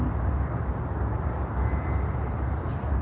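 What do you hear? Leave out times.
Outdoor early-morning ambience: a steady low rumble with scattered short, high chirps of small birds.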